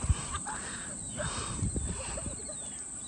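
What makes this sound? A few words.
splashing water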